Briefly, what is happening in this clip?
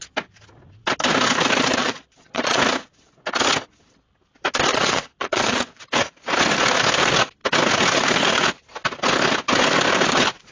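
Abrasive tool working a welded steel seam on a truck door bottom.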